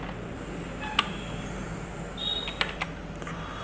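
A few faint, separate computer keyboard keystrokes over a low steady hiss, as a short word is typed.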